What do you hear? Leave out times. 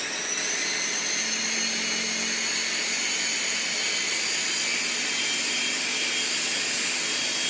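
Countertop blender running on a thick load of raw cashews, canned tomatoes and spices, blending it into a dip.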